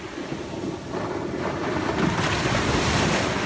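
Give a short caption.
Small ocean waves breaking close to shore on a sandy beach and washing up the sand.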